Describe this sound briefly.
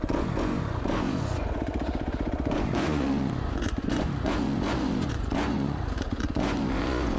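Yamaha YZ250F dirt bike's single-cylinder four-stroke engine running with its pitch rising and falling as it is revved.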